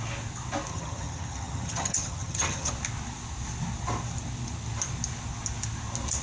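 Small plastic Bakugan toy pieces clicking and snapping as they are handled, in scattered sharp clicks at an uneven pace, more of them in the second half.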